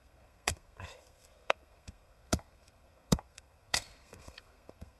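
Firewood being chopped: a series of sharp wooden knocks, roughly one a second.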